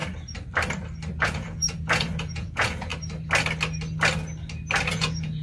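Hydraulic floor jack being pumped by its long handle to raise a car, one stroke about every two-thirds of a second. A low steady hum runs beneath.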